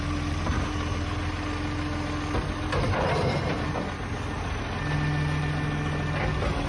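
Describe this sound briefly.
Side-loading recycling truck's diesel engine idling and revving up while its hydraulic arm lifts and tips wheelie bins.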